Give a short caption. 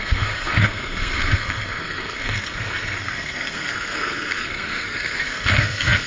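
Skis sliding and scraping over packed snow in a steady hiss.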